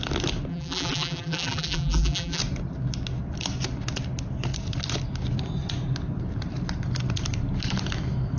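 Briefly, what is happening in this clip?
Clear plastic packaging crinkling and rustling in the hands, with many small clicks and snaps, as a small paper box is wrapped back up in its cellophane.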